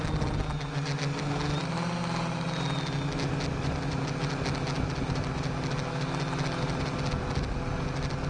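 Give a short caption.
Quadcopter's electric motors and propellers buzzing steadily in flight, heard from a camera mounted on the frame.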